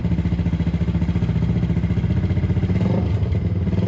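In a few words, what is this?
motorcycle exhaust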